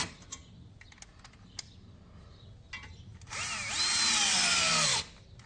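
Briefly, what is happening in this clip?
Cordless drill-driver driving screws through a steel wall bracket into brick, in about six separate bursts, the motor's whine falling in pitch during each one.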